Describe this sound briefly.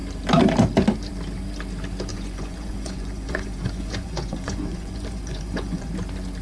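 Light plastic clicks and knocks from a toy Miele washing machine being handled.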